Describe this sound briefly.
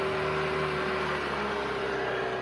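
A boat's motor running steadily under way.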